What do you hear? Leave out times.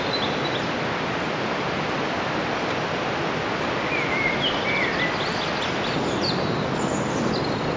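A river rushing steadily.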